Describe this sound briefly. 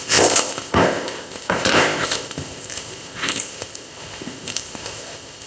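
Dry, papery onion skins crackling and tearing as onions are peeled by hand and with a kitchen knife, with a few sharp knocks of the knife on the cutting board.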